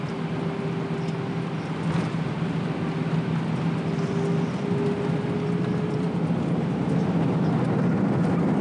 Chicago O'Hare International Airport (ORD), Chicago, IL, USA - Landing on Feb 16 2013
Smooth Landing at Chicago O'Hare airport on Feb 16 2013 on flight from New York